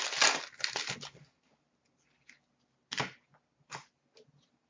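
Paper-foil wrapper of a hockey card pack being torn open and crinkled, with a rustle lasting about a second and a half. It is followed by a couple of short clicks as the cards are handled.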